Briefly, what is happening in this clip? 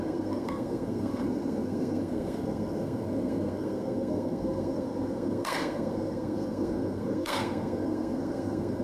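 Hand hammer striking a set hammer held on a steel skillet blank.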